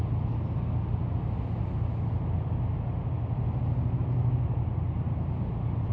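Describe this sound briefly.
Steady low rumble of road traffic, an even background hum with no single event standing out.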